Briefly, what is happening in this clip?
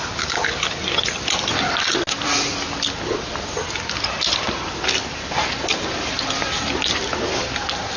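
A person chewing a mouthful of rice and fish curry eaten by hand: irregular wet clicks and smacks of the mouth.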